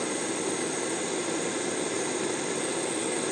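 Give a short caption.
Gas torch flame hissing steadily as it heats a twisted copper wire splice for soldering.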